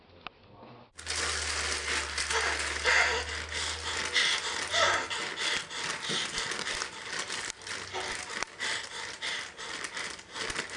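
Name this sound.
noise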